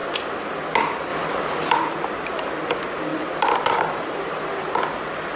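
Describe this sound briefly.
Several sharp clicks and knocks of a hand tool and hand working metal fittings while the battery wiring on a motorcycle is disconnected.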